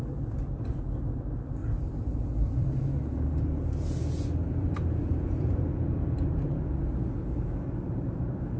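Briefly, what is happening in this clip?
Steady low rumble of engine and tyre noise heard inside the cabin of a car driving along a country road.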